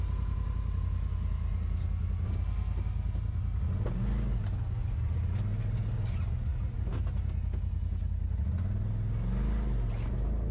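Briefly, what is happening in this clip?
Side-by-side UTV engine running as the machine drives across rough farm ground.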